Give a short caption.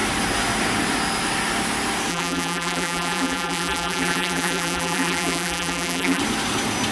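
Automatic chocolate bar packing line running: conveyors and flow-wrapping machine making a steady machine hum with scattered clicks.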